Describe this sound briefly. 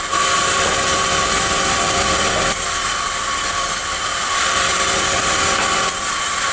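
Bandsaw mill cutting a rubberwood log: a steady machine sound with a loud, hissing rasp during each stretch of cutting, dropping back to the quieter run of the blade between stretches.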